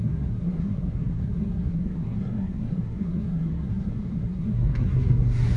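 Car engine running, heard from inside the cabin as a steady low hum over road rumble. It grows louder about four and a half seconds in as the car pulls away.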